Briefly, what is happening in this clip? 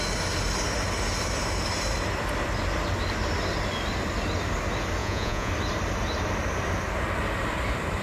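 Steady outdoor background noise, a low rumble with an even hiss over it, and faint high chirps repeating throughout.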